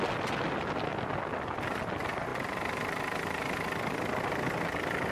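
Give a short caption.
Racing kart engine running at speed on track, its note rising and falling as the driver accelerates and eases off, heard from on board with heavy wind noise on the microphone.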